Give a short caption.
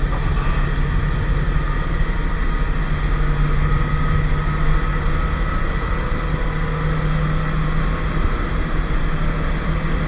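Historic Basel tram running: a steady low rumble with a motor hum whose pitch shifts slightly up and down.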